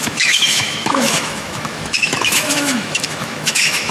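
Tennis rally on an indoor hard court: racket strikes on the ball about every second and a half, several followed by a player's grunt that falls in pitch, with short high shoe squeaks on the court surface.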